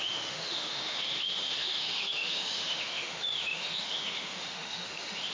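Several birds chirping and singing in short, quick whistled notes over a steady outdoor background hiss.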